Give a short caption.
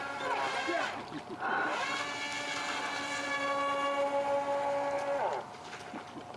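A radio-controlled boat's motor whines at a steady pitch out on the water.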